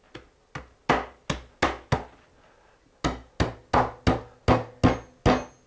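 Dovetail joints of a wooden cabinet frame being knocked home by blows on the top rail: a few light taps, four hard knocks about a second in, then after a short pause eight hard knocks in quick succession.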